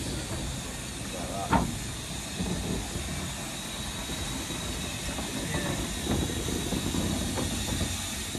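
Steam hissing steadily from a Stanier Black Five steam locomotive, No. 45231, over a low rumble. A single sharp knock about one and a half seconds in is the loudest moment, and a few fainter knocks follow.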